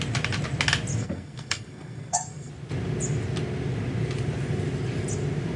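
A quick run of small clicks and rustles, like hands working through hair, in the first couple of seconds. From about three seconds in, a steady low hum sets in with a few faint ticks over it.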